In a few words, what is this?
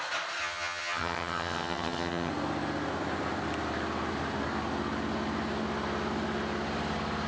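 motorcycle engine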